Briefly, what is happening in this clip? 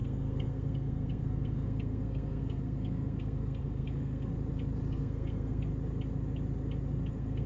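Steady low hum of an idling vehicle engine.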